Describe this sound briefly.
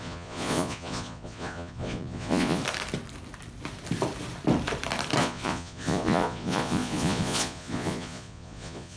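Plastic packaging crinkling and rustling in irregular bursts as a taped parcel and its bagged contents are unwrapped.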